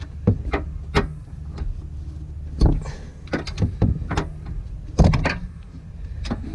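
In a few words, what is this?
breaker bar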